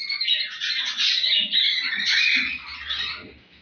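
A roomful of caged pet birds (budgerigars, finches, cockatiels) chirping and chattering together in a dense, overlapping chorus that thins out about three and a half seconds in.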